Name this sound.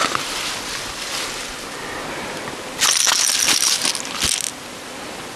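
fishing rod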